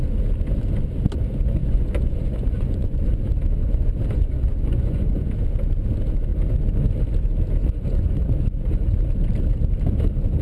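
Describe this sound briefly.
Steady low rumble of a 4x4's engine and tyres heard from inside the cab while it drives a rough dirt trail, with scattered sharp clicks and knocks over it.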